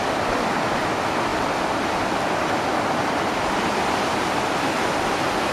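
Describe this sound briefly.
Waterfall cascading down a rock face.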